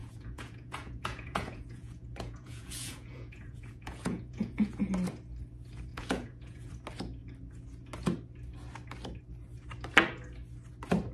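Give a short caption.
Tarot cards being shuffled by hand and dealt onto a wooden table: irregular soft slaps and taps of cards.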